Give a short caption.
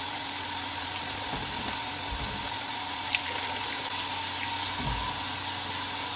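Running water splashing onto a rubber puzzle-mat tile as it is rinsed.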